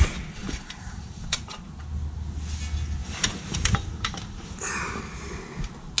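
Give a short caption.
Hands fitting a Keeton seed firmer and its plastic liquid tube onto a John Deere planter row unit: scattered sharp clicks and taps of plastic and metal over rustling handling noise.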